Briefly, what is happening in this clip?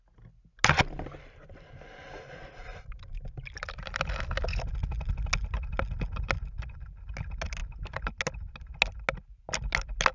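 Shallow surf water splashing over a steady low rumble.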